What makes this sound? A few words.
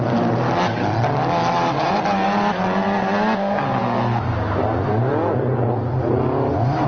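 car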